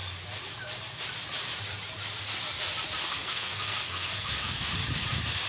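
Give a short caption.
Steady high-pitched hiss of insects in a rice paddy.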